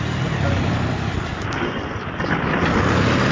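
Motorcycle riding slowly: its engine running under a steady noise of wind and road, which swells a little in the second half.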